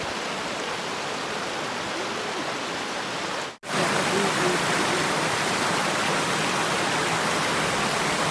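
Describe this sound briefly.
A small rocky forest creek and its little cascade make a steady rushing and splashing of water.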